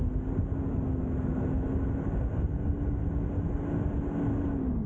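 Toyota Land Cruiser Prado engine pulling hard through soft sand, its note held steady and rising slightly, then dropping away just before the end as the throttle eases.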